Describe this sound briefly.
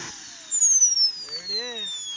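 Model jet turbine of a kerosene-fuelled RC jet running at idle, a high whine over a steady rush.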